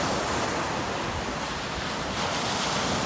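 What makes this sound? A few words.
ocean waves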